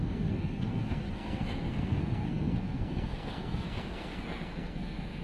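Wind buffeting the microphone over the steady rush of water past a moving motorboat at sea.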